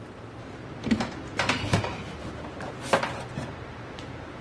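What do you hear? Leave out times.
Handheld electric power tool running with a steady whine.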